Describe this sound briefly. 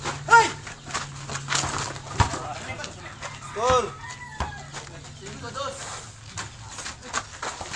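Outdoor pickup basketball: players' voices calling out in short bursts, with the knocks and thuds of the ball and feet on the court.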